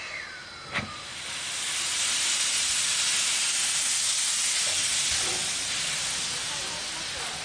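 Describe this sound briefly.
C11 steam tank locomotive blowing off steam.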